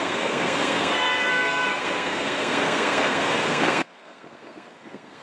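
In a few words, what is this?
traffic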